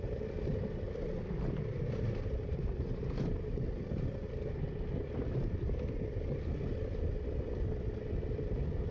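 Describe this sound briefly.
KTM 890 Adventure R's parallel-twin engine running while the bike is ridden, with wind and road noise. The engine note holds steady.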